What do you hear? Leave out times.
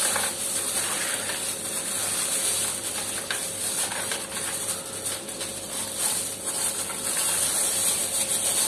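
Graham crackers being set into a plastic container by hands in plastic food gloves: soft crinkling and scattered light clicks, a few sharper ones, over a steady hiss.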